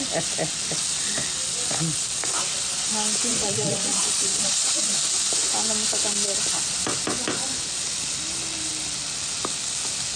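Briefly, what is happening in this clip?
Diced onion, garlic and tomato sizzling in butter in a frying pan while being stirred with a wooden spoon.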